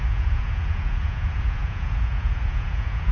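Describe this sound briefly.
Steady, even hiss like rain or static, with a low rumble underneath and no change in level.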